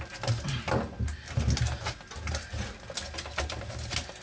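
Foil-faced sound-deadener sheet crinkling and crackling as it is pressed and smoothed by hand onto a car's floor pan, with soft, low thumps.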